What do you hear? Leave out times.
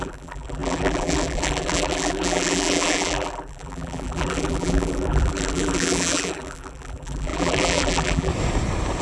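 Snowboard hissing and scraping over packed snow, with wind rushing over the camera's microphone.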